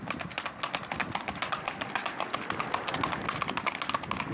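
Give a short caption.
Hoofbeats of a Saddlebred–walking horse cross being ridden at a quick gait on a gravel and dirt road: a rapid, even run of sharp hoof strikes.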